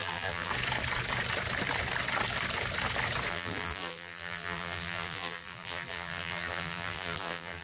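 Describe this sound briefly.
Pressure-washer jet hissing against a plastic box fan, in short clips broken by sharp clicks.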